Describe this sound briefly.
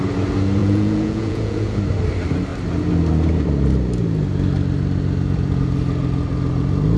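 Porsche 935 race car's twin-turbo flat-six running at low speed and being blipped, its revs swinging up and down.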